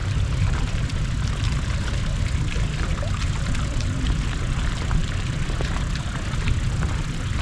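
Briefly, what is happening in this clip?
Steady low rumble of wind buffeting the microphone, with water trickling from small fountain jets in a long garden pool and a few faint clicks.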